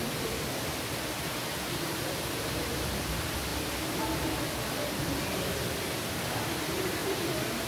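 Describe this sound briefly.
Steady rushing of a small artificial waterfall splashing down rocks, with faint voices murmuring in the background.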